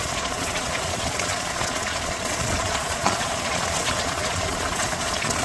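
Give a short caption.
Semi-gravy mutton curry bubbling and simmering in a large pan, a steady hiss of bubbling liquid, with a few light knocks.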